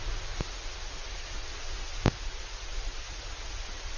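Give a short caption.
Steady loud hiss with a low hum underneath, the noise floor of a live-cam microphone. It is broken by three sharp clicks.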